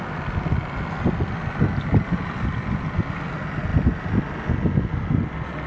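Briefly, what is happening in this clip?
Wind buffeting the microphone in irregular low thumps over a steady outdoor hiss; no distinct engine sound stands out.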